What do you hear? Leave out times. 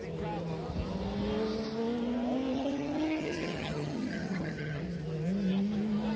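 Race car engine running as the car laps the course.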